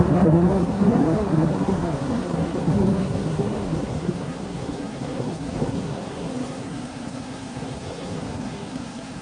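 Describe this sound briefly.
Thunder rumbling over steady rain.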